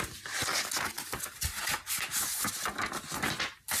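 Pages of a thin paperback picture book rustling and flipping as it is handled and turned, with many quick irregular crackles and soft clicks.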